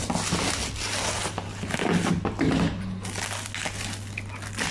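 Clear plastic film wrapped around a cardboard box being pulled off by hand, crinkling and crackling, with sharper crackles a little past halfway and again near the end.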